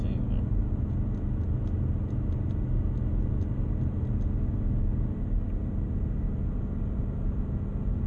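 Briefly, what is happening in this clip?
Car cabin noise while driving: a steady engine drone and tyre rumble heard from inside the car.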